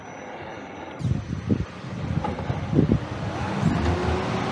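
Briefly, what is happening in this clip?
RC4WD Gelande Defender 90 scale crawler driving over dirt and rocks, heard from a camera mounted on the truck: its electric motor and gears whine.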